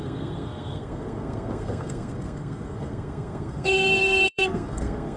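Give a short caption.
Steady car engine and road noise.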